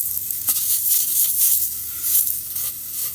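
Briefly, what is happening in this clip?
Fingers rubbing wet clay into a gap in the edge of a broken glazed ceramic plate, working it in: a run of short, irregular, hissy wet rubbing strokes.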